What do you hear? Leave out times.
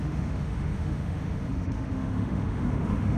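Cabin noise of a Boeing 787-9 taxiing: a steady low rumble from its Rolls-Royce Trent 1000 engines at taxi power.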